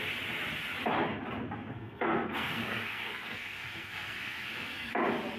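Chef's knife cutting cauliflower and knocking on a plastic cutting board: three sharp chops, spaced a second or more apart. A steady hiss runs underneath.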